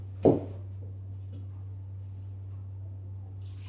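Milk poured into the stainless-steel jug of a Monsieur Cuisine Connect kitchen machine, a hissing splash that starts near the end. Before it comes a single sharp knock about half a second in, and a steady low hum runs underneath.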